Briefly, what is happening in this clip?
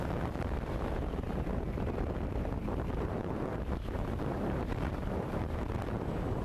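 Loud, steady rush of wind buffeting the microphone of the camera mounted on an FPV flying wing in low flight.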